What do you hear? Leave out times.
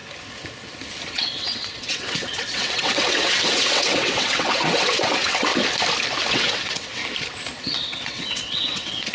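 Splashing and sloshing as a person and dogs wade through a shallow stream, in two spells.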